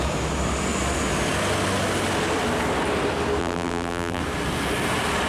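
Busy highway traffic passing close by: diesel trucks and motorcycles, a steady drone of engines and tyre noise on the road.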